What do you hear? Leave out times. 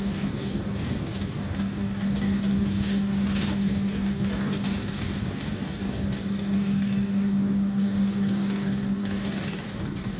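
Cabin noise inside a moving passenger train carriage: a steady low hum over the rumble of the running train, with a couple of sharp clicks.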